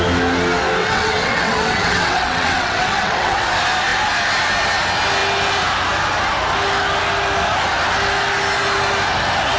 Banqiao, Taiwan - Concession speech
Taiwan's presidential election, Concession speech, Sony ECM-MS907, Sony Hi-MD MZ-RH1